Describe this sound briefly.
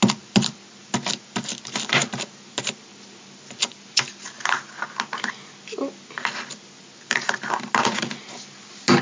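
Irregular clicks and taps of hands handling a small plastic pot of foam-bead slime and pressing its plastic lid on.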